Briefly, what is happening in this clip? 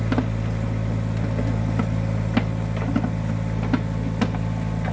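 Amphibious excavator's diesel engine running steadily.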